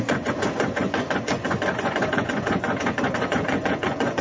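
Roller coaster train climbing a chain lift hill: rapid, steady clattering of the lift chain and anti-rollback ratchet over the running lift mechanism.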